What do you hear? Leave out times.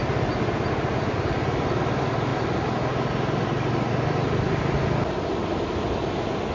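Steady rushing of a river in flood pouring over rocks.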